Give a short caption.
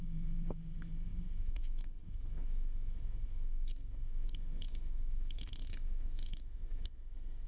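Underwater noise picked up by an action camera in its waterproof housing beside a boat hull: a steady low rumble of moving water, with scattered crackling and clicking of bubbles that comes in clusters.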